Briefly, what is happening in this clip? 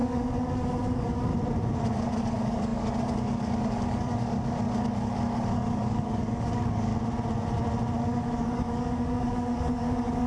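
350 QX quadcopter's electric motors and propellers humming steadily, heard from the drone itself.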